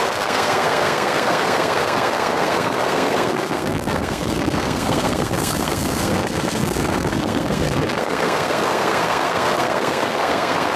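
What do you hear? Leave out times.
Steady rush of wind over the microphone of a camera moving at speed, mixed with road noise from the chase car rolling along the asphalt.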